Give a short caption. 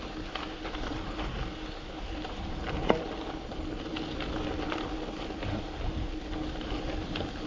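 Poseidon X Ambition gravel bike rolling over a sandy dirt track: steady tyre and road noise with a low wind rumble on the microphone, and a few sharp knocks from bumps along the way.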